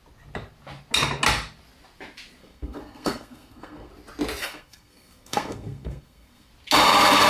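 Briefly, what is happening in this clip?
Gaggia MDF espresso grinder's motor and flat burrs grinding coffee beans on a test run after restoration.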